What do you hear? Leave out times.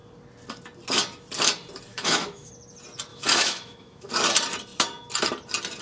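Steel angle-iron bed-frame rails and brackets clanking and clinking as they are handled and fitted together.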